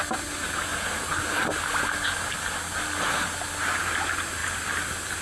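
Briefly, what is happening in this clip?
Low, steady water and wind noise.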